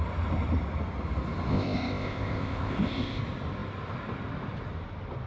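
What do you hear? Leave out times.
Modern electric low-floor tram (CAF Urbos) passing close by, a loud low rumble and rush of wheels on rail that fades slowly as it goes past.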